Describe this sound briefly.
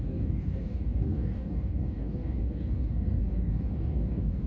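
Cabin noise of an Airbus A321neo: a steady low rumble that holds even throughout, with no distinct knocks or changes.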